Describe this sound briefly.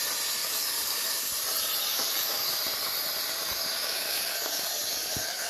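Plasma cutter cutting steel plate on a homemade CNC table: the steady, loud hiss of the compressed-air plasma arc.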